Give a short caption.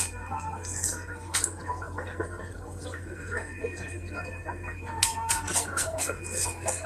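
Gloved hands rubbing and tossing steamed barley grits (belboula) in a glazed earthenware dish, working the grains apart between steamings.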